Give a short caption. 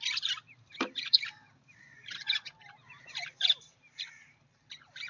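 A group of budgerigars chattering and chirping without pause, a dense mix of short chirps and warbles, swelling into louder bursts of chatter several times.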